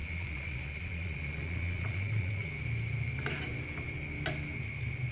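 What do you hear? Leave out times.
Vegetables simmering in a shallow buttery liquid in a nonstick frying pan, stirred with a wooden spatula, over a steady low hum.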